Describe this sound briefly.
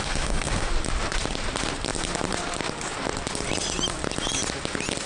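Large ground fountain firework (a 'greeting flower' petasan) spraying sparks, with a dense, continuous crackle of many rapid small pops.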